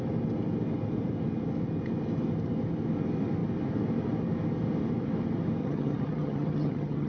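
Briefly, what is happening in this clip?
Steady low drone inside the cabin of an Airbus A319 climbing out after takeoff: engine and airflow noise heard from a seat by the wing.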